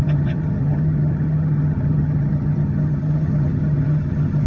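Car engine and road noise heard from inside the cabin, a steady drone at constant pitch while cruising at an even speed.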